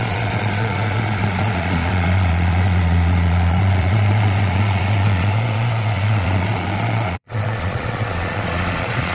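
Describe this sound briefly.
Komatsu crawler bulldozer's diesel engine running under load as it pushes soil, a steady low drone whose note dips and rises a little, with two very short dropouts.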